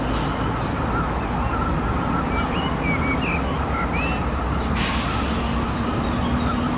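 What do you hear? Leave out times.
Birds chirping again and again in short rising notes over a steady background hiss.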